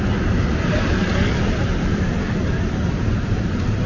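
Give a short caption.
City traffic on a rain-wet street.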